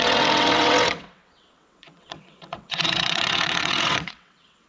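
A power tool running in two short bursts of rapid mechanical rattling, each starting and stopping abruptly, with near silence between them.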